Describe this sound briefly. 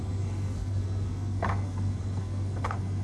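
Marker pen strokes on a whiteboard.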